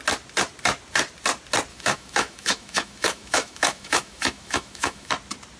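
A tarot deck being shuffled by hand, each pass of cards from hand to hand giving a short crisp slap in a steady rhythm of about three or four a second.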